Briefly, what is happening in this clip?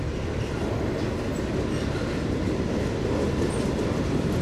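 Norfolk Southern mixed-freight train's cars rolling past, a steady rumble and clatter of steel wheels on the rails.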